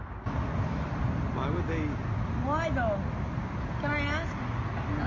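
Steady low road-traffic rumble that starts abruptly about half a second in, with a person's wordless voice rising and falling in pitch three times over it.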